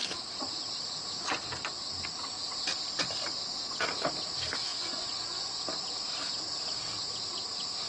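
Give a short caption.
Steady high-pitched insect chorus, with scattered light clicks and knocks of bamboo strips and poles being set down and tapped against each other and a concrete floor.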